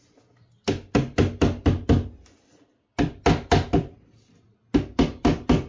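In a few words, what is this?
rubber mallet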